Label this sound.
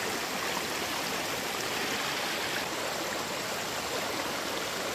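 stream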